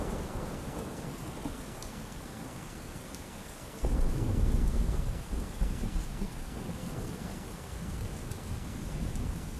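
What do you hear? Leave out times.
Steady rain with rolls of thunder.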